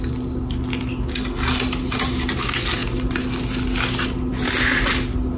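Close-up eating sounds: biting and chewing a burrito, with crinkling of its aluminium foil wrapper, loudest a little before the end.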